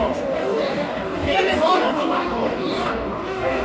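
Race crowd in the grandstands calling out and chattering, many voices overlapping, as the horses run.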